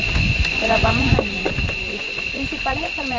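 Indistinct voices of people talking, over a steady high-pitched whine.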